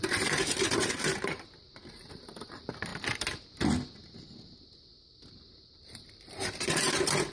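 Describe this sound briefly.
Red plastic Solo cup crinkling and crackling in irregular bursts as a heated screwdriver is pushed through it and shoves it about.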